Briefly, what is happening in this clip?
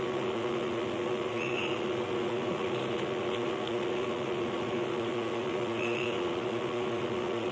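Steady electrical hum with hiss, made of several constant tones, with a few faint short high sounds scattered through it.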